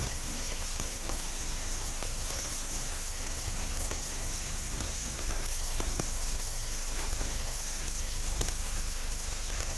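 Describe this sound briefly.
Steady hiss of a silent film transfer with a faint low hum and a few faint clicks.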